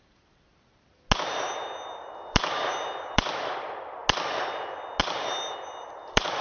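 Six 9mm shots from a Glock 43 pistol, starting about one and a half seconds in and fired at an uneven pace, each with a long ringing decay.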